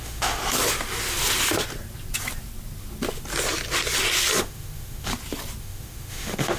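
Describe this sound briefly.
A cardboard box being handled and opened by hand: a run of short scrapes, taps and rustles.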